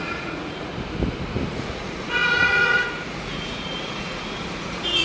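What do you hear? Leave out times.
Vehicle horns honking in street traffic over a steady traffic hum.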